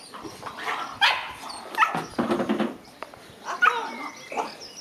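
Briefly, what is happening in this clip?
Dogs barking in short, irregularly spaced bursts as they chase each other in play.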